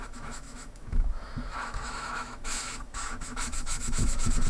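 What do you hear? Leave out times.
Thick Sharpie permanent marker drawn across paper in short repeated strokes, filling in solid black areas of an ink drawing.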